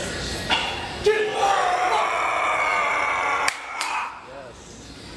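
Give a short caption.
A long, strained yell during the final rep of a heavy barbell back squat.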